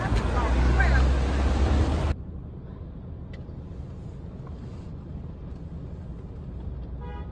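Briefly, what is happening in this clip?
City street traffic.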